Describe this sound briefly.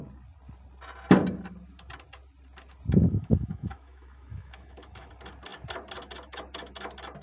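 Handling noise from the oil tank of a DOL oil-immersed motor starter as it is pushed up and fitted under the starter body.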